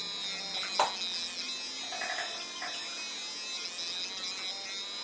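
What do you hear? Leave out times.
Fiber laser marking machine frosting a mirror: a steady high-pitched buzz from the galvo scan head.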